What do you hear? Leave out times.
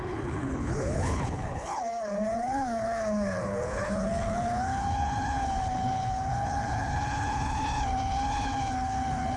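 FPV quadcopter's four brushless motors (T-Motor Blackbird 1950kv) with 5-inch props whining under throttle.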